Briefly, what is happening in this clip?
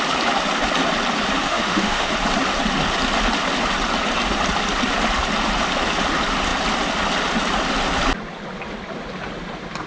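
Small forest stream running over rocks: a steady rush and trickle of water.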